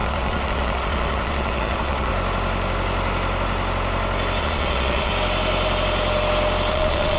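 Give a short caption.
Massey Ferguson MF50E backhoe's Perkins diesel engine running steadily.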